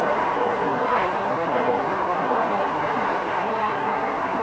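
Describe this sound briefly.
Steady outdoor urban rumble with nothing standing out from it.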